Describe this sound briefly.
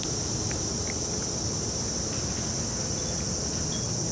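Steady, high-pitched drone of insects in the summer grass, unbroken throughout.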